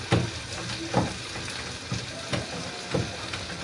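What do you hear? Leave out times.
Wooden cooking stick stirring and pressing stiff ugali (maize-meal porridge) in a steel pot, with irregular knocks and thuds of the stick against the pot over a steady faint hiss.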